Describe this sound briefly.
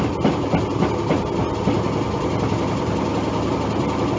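Hotpoint Aquarius WMA54 washing machine running a spin with a brick in the drum: a steady motor whine and drum rumble.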